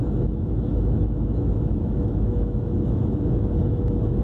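Cabin noise inside a Boeing 737-500 on approach to land: a low, steady rush of its CFM56-3 engines and airflow past the fuselage, with a faint steady hum in it.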